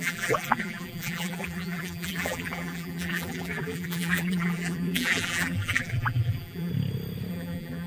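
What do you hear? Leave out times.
An engine running steadily in the background with a low hum.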